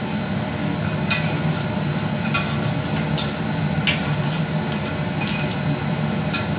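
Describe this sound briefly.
Cured PVA bonding layer being peeled and picked off the glass face of a CRT picture tube, giving scattered sharp clicks and crackles over a steady low whir that runs throughout.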